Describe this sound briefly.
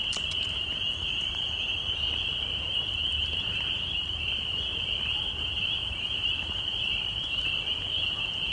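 A chorus of spring peepers: many high peeps at one pitch that overlap into a steady shrill trill.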